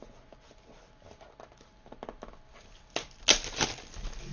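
Light taps and clicks of a cardboard trading-card box being handled, then loud crinkling of its plastic wrapping in a few quick bursts about three seconds in.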